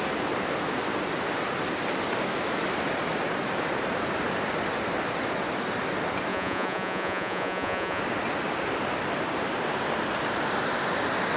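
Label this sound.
ambient noise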